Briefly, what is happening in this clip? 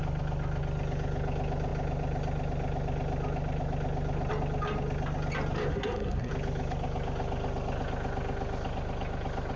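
Kioti CK2610 compact tractor's three-cylinder diesel idling steadily. Scattered sharp metal clinks and clanks come from the three-point hitch as the box blade's top link is turned by hand.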